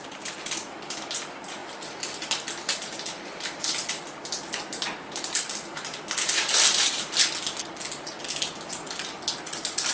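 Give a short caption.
Nestlé Munch Nuts chocolate bar wrapper being torn open and peeled off by hand.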